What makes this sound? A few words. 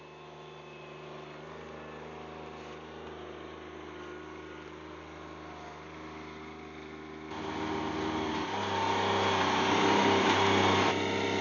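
tractor engine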